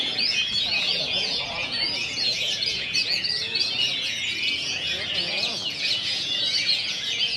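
Oriental magpie-robins (kacer) singing at once in a dense, unbroken chorus of fast, overlapping chirps, trills and whistles, mostly high-pitched.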